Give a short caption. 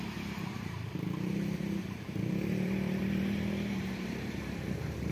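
Motorcycle engine running close by on the road, its pitch dipping and rising a few times as it revs.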